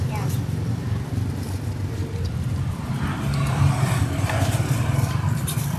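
Steady low rumble of street traffic with motorbikes passing, under faint background voices and scattered light clicks.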